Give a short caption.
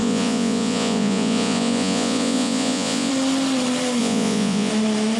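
Turbocharged diesel engine of a light limited super stock pulling tractor running flat out under load as it drags the sled.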